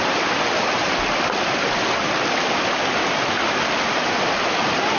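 Shallow river rapids rushing steadily over and between boulders, a close, even rush of water. A single sharp click about one and a half seconds in.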